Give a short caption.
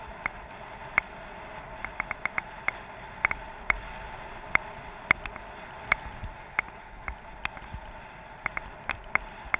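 Bicycle rolling on pavement, heard from a camera riding along: a steady rush of wind with gusty low buffeting and frequent sharp clicks and rattles as the bike jolts over the road.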